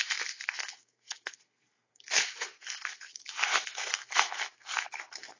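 Plastic wrapper of a hockey card pack crinkling and crackling as hands struggle to tear the stubborn pack open, in irregular bursts with a short pause about one and a half seconds in.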